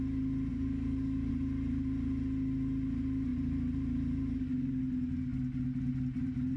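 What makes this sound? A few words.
motorcycle engine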